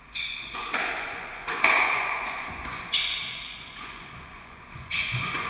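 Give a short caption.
Squash ball struck by rackets and hitting the court walls during a rally.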